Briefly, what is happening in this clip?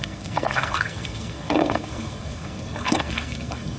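A hand dipping and scooping in shallow river water at the bank, making a string of small splashes and sloshes.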